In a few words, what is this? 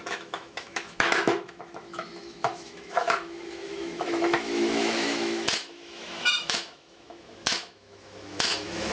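nail gun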